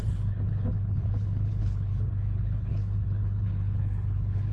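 Boat's outboard engine running with a steady low drone, a few faint ticks over it.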